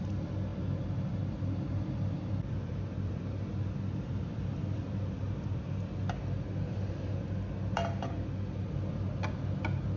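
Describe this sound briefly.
Sliced shallots frying in ghee in a nonstick frying pan: a steady sizzle with a few sharp knocks as they are stirred, over a steady low hum.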